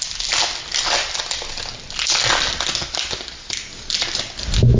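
Foil wrapper of an Upper Deck hockey card pack crinkling and tearing as it is peeled open, in faint irregular crackles. A short low thump near the end.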